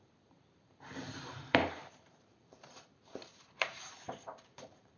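Paper pages of a paperback colouring book being turned by hand: a rustle with a sharp snap of paper about one and a half seconds in, then several lighter flicks and taps of pages.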